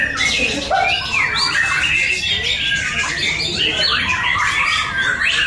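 White-rumped shama (murai batu) singing continuously: a fast, varied stream of whistled glides, chattering notes and harsher squawk-like calls.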